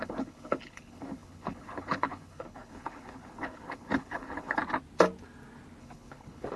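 Irregular clicks and light knocks of a small Torx screwdriver and plastic overhead-pocket trim being worked loose, with one sharper knock about four and a half seconds in, over a faint steady hum.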